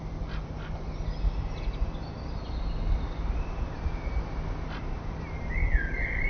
Soundscapes > Nature
Blackbirds and birds after a thunderstorm. You can use the recording for any purpose. It would be nice if you could send me the result if you use it, but it's not necessary. So enjoy the birds - and have a great day!